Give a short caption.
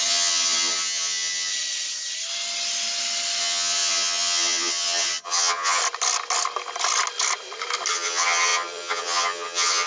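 A handheld power tool runs with a steady hiss and whine as it cuts through a steel repair panel.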